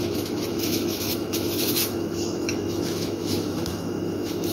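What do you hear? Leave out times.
Thin plastic food-prep gloves rustling and crinkling as hands roll and shape a soft ball of food mixture, over a steady low hum.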